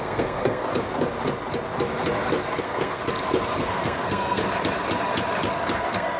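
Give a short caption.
Rice husk briquetting press running under load, its ram pounding in a fast, even rhythm over a steady mechanical hum as it compresses husk through the die.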